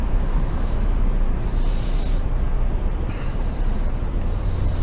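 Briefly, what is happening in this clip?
Handling noise on a police body-worn camera's microphone.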